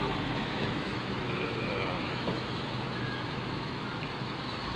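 Bus and lorry engines running steadily in a rest area as a bus pulls away, over an even hiss.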